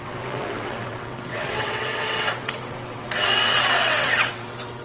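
Handheld power drill driving a screw through a ceiling bracket into wood: two runs of about a second each, the second louder, the motor pitch shifting as the screw bites.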